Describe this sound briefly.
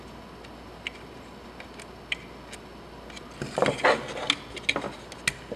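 Small clicks and taps of fingers handling the plastic end cap of an e-bike lithium battery while a small nut is threaded onto the charging jack.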